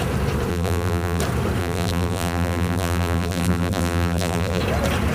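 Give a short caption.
English Mastiff chewing a raw pork butt.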